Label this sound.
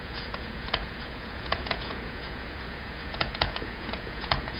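stylus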